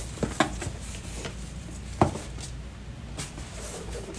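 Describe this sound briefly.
A rigid cardboard gift box being handled: the ribbon is pulled off, with scattered light taps and rustles as the box is turned.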